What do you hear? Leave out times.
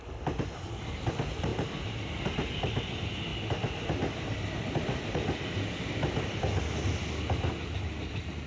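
Two Kintetsu Kyoto Line trains pass the level crossing in turn, wheels clattering over the rail joints.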